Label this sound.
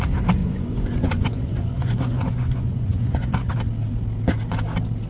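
knife chopping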